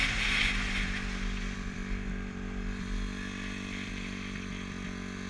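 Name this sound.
motorcycle engine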